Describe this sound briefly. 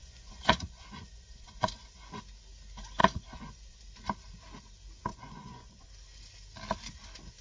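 Chef's knife chopping a green bell pepper on a plastic cutting board: irregular sharp knocks of the blade hitting the board, some in quick runs, over a steady low hum.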